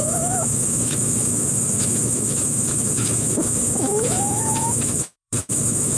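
Backyard hens giving two short, rising calls as they feed, over a steady high chirring of insects. The sound drops out briefly near the end.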